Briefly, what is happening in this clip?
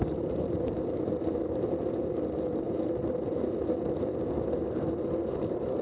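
Steady rush of wind and road noise on the microphone of a road bike ridden at about 20 mph, with a few faint clicks.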